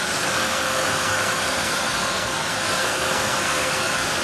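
Handheld craft dryer blowing steadily over wet acrylic paint on card, a rush of air with a faint steady hum. It switches off suddenly at the end.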